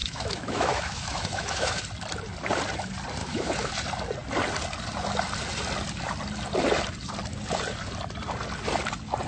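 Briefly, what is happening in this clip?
Shallow pond water splashing, sloshing and trickling as a cast net is hauled in and lifted out dripping, with wading through the water.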